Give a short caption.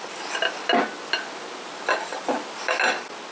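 Ceramic bowl and china plate clinking and knocking together as a bowl of fried rice is covered with the plate and turned over.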